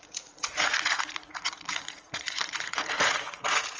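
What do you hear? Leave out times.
Small plastic parts and plastic packaging being handled, with irregular bursts of crinkling and clicking, several of them louder than the rest.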